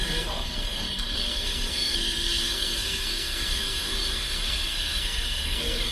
cologne, mülheim, berliner str, am marktplatz
morgens am durchgang vom marktplatz zu angrenzender starssenbahnlinie, das singen einer kreissage überliegt in intervallen dem allgemeinen treiben.
soundmap nrw: social ambiences/ listen to the people - in & outdoor nearfield recordings